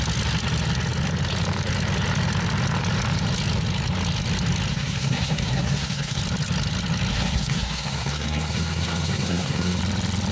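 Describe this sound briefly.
Radial piston aircraft engines of a North American T-6 trainer and a Gloster Gauntlet biplane running at low power on the ground, idling and taxiing as a steady low drone.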